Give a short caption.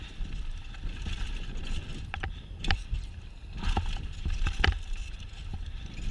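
Mountain bike riding fast down a dirt trail: tyres rolling on packed dirt under a steady deep wind rumble, with frequent clicks and knocks as the bike rattles over bumps.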